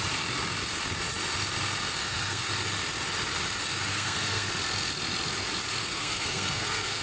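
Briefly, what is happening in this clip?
SOOSAN STD14E top-hammer drill rig drilling rock, its TD45 hydraulic drifter hammering and turning the drill rod at the hole, with the rig's engine running. A loud, steady mechanical din.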